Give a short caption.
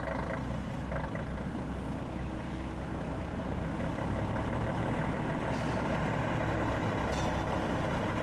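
Mercedes-Benz Actros 4146 dump truck's diesel engine running as the loaded truck pulls away and drives past.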